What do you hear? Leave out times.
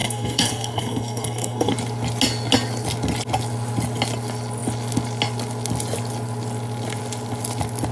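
Whole spices and cashews frying in a little oil in a stainless steel pot: faint sizzling, the small clatter of spices and nuts dropped in, and a silicone spatula stirring and tapping against the pot.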